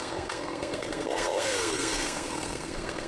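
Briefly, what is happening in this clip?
Chainsaw running.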